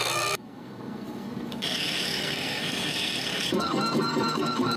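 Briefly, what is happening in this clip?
A quick run of workshop machine sounds.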